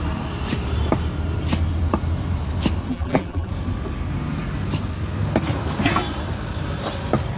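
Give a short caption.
Cleaver chopping a fish into pieces on a wooden log chopping block: sharp knocks at uneven intervals, about ten in all, over a steady low rumble.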